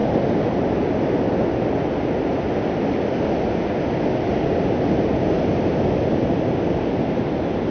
sound of the waves, At the seaside
Zoom H2n MS+XY
Taitung County, Taiwan, 8 September 2014